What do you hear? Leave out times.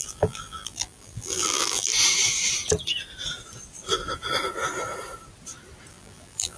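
Handling noise from a rifle and its thermal scope while aiming: scattered soft clicks and a short stretch of rustling.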